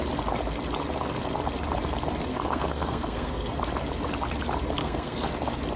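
Meatballs in a thin gravy bubbling in a large pot at a steady simmer, with many small pops of bursting bubbles.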